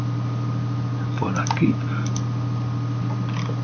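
A few faint computer mouse clicks, two near the start and more about two seconds in, over a steady low electrical hum.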